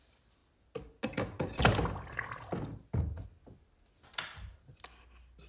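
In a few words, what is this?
water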